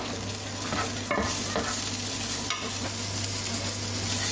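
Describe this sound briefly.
Diced pancetta sizzling in hot oil in a nonstick frying pan, with a steady hiss. A wooden spatula stirring it gives a few sharp knocks and scrapes against the pan.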